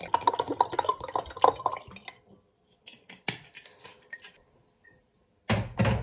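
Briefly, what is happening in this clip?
Hard objects being handled.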